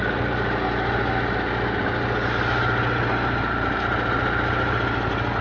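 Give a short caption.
Small Honda GX petrol engine on a wooden fishing boat, running steadily at an even speed with no change in pitch.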